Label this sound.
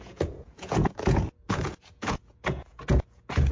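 plastic wrap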